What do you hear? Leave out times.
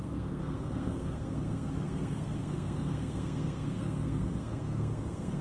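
A large engine droning steadily with a low hum that holds one pitch, over a wash of noise.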